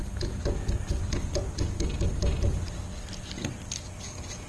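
A 3/4-inch Marples chisel pushed by hand, without a mallet, paring wood from the bottom of a groove in short strokes. About ten crisp cutting clicks come at roughly four a second, then fainter ticks after about two and a half seconds.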